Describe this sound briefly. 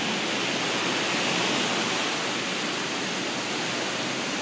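Steady, even hiss-like rushing noise with no distinct events.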